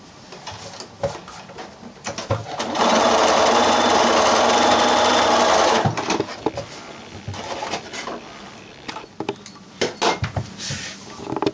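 Bernina electric sewing machine stitching a patchwork seam: it starts a little after two seconds in, runs steadily for about three seconds and stops. A few light clicks and taps of handling follow.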